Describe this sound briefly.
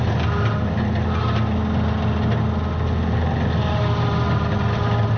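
Diesel engine of a Kubota SVL75-2 compact track loader running steadily at working throttle as the machine drives through brush, with occasional faint crackles of brush against it.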